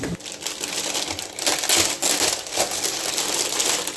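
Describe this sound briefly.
Rustling and handling noises with a few sharp knocks and bangs.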